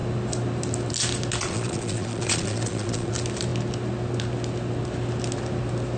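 Plastic sleeves of ABS filament-strand packs rustling and clicking as a hand picks them up and sorts through them, in scattered short bursts over a steady low hum.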